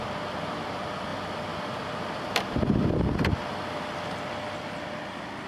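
Quasar Cool Look 6000 BTU window air conditioner running on cool with its compressor on, a steady hum with a faint steady tone; it runs smoothly, a sign the unit works. A click sounds at the start, and a brief low rumble with a click at each end comes about two seconds in.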